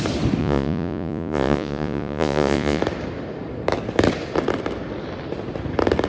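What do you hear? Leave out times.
Fireworks going off in a rapid string of sharp bangs and crackling pops.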